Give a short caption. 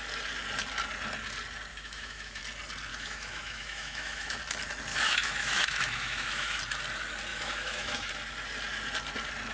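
Motorised plastic toy race track running: a steady whir with gear and ratchet-like clicking as small toy cars are carried round the track.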